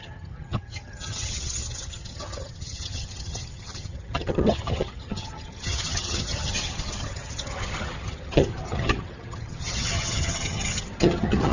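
Water poured from a small hand-held container onto garden soil, in three pours of a few seconds each, with a few light knocks between them.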